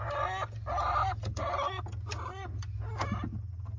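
A hen in the coop clucking, a run of about five short calls that stop a little over three seconds in. A steady low hum runs underneath.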